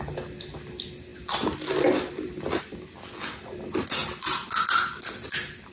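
Crisp panipuri shells crunching: a crack about one and a half seconds in, then a quick run of about six sharp crunches between four and five and a half seconds in.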